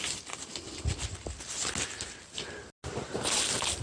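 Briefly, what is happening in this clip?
Dry leaf litter rustling as leafy wild greens are picked by a gloved hand.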